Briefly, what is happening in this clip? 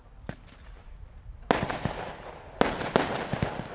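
Weco 'Jump for Joy' firework cake firing: after a short lull, a handful of sharp reports.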